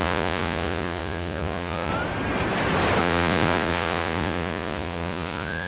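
Small sea waves breaking and washing up a sandy beach, the surf swelling and easing every few seconds, with wind buffeting the microphone.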